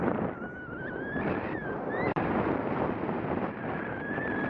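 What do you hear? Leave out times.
Wind rushing over a body-worn camera's microphone while skiing downhill, with a thin whistle that wavers up and down in pitch.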